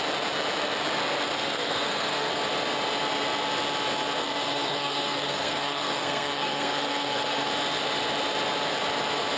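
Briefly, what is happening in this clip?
Bixler 3 RC plane's brushless electric motor and pusher propeller, heard from a GoPro mounted on the plane.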